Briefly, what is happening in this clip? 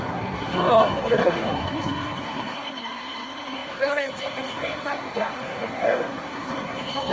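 Outdoor crowd sound at a race finish: scattered voices calling out now and then over steady background noise. A thin, steady high-pitched tone runs throughout.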